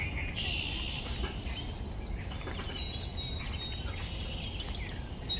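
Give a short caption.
Birds chirping and calling in the garden trees, short high notes repeated in quick runs, over a steady low rumble.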